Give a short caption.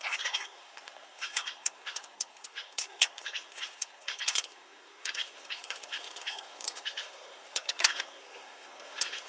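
Hand tools and loose metal parts clinking and tapping against a car's stripped steel front end, in many sharp clicks.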